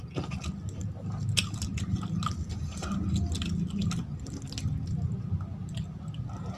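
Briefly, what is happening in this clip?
Close-miked eating sounds: fingers mixing rice and rajma curry on a steel plate, with many scattered sharp clicks of fingers against the plate, and chewing.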